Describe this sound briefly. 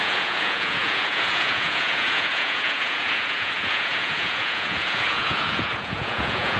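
Typhoon wind and heavy rain lashing a coconut plantation: a loud, steady rushing noise that swells slightly at times.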